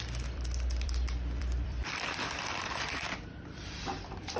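Plastic instant-noodle packaging and sauce sachets crinkling and rustling as they are handled and opened, with a louder rustle about two and a half seconds in.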